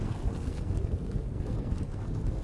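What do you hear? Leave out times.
Strong wind buffeting the microphone, loud and gusting without a break, over choppy lake water washing around canoe hulls.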